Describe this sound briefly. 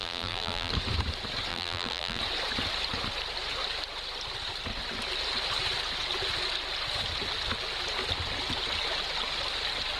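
Small woodland stream running over rocks close by, a steady rush of water.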